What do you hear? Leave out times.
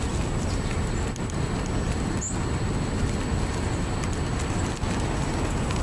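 A steady rushing noise with faint crackling taps of wild turkeys pecking birdseed off pavement, and a few faint bird chirps.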